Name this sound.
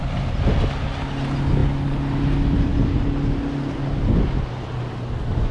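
boat engine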